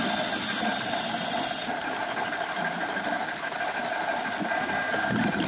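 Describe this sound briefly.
A scuba diver breathing through a regulator underwater.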